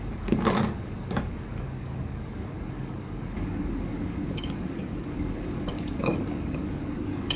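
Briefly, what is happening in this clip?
Ceramic bowls and plates, and utensils, knocking and clinking on a kitchen counter as food is handled, in a string of sharp clicks.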